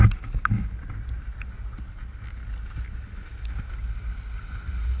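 Wind rumbling and water lapping on an action camera's microphone held just above the water surface, with a few sharp splashes in the first second. A steady drone from a jet ski running at a distance sits behind it.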